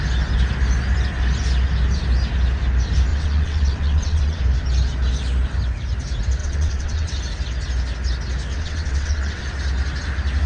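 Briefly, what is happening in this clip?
Outdoor ambience: a steady low rumble with an even background hiss, and faint bird chirps scattered through it.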